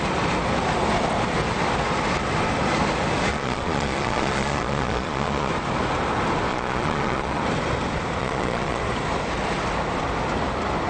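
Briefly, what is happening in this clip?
Steady road and engine noise heard from inside a moving car.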